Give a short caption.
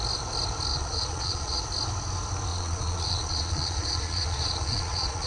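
Insects chirping.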